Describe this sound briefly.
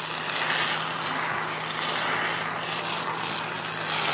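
Aerosol can of Great Stuff expanding polyurethane foam hissing as foam is sprayed out through its straw nozzle, coming in uneven spurts that swell and fade.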